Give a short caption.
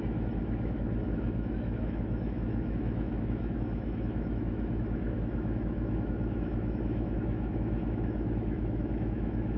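Diesel engines of a river passenger launch running at an even, unbroken drone, with a deep pulsing hum underneath.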